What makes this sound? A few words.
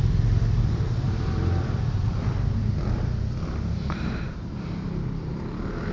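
vehicle engine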